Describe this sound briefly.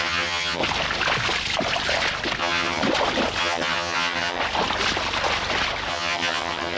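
Rustling and crackling of dry brush and twigs as several men push through undergrowth on foot, a dense run of small snaps with no pauses.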